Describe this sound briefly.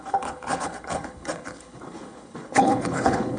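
Motorcycle rear sprocket carrier being twisted and worked down onto the wheel hub's cush drive: quick scraping and rubbing strokes.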